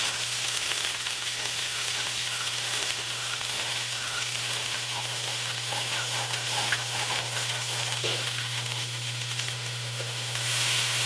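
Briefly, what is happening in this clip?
Sauce sizzling in a wok of hot oil as liquids such as soy sauce and orange juice are poured in and stirred: a steady frying hiss that swells louder in stretches, over a steady low hum.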